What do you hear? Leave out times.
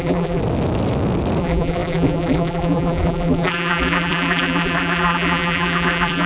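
Relativity Space Aeon R liquid-oxygen/methane rocket thrust chamber firing in a static hot-fire test.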